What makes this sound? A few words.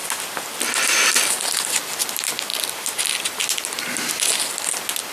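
circuit board handling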